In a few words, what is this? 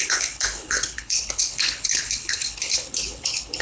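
spoon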